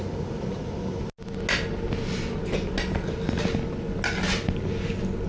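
A spoon clinking and scraping against a plate of rice several times, over a steady low hum. The sound cuts out for an instant just before one and a half seconds in.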